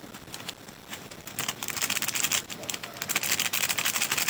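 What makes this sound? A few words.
plastic packet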